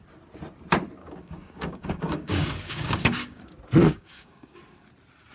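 Handling noises: a sharp knock, a stretch of rustling, and a loud thump about three and a half seconds in.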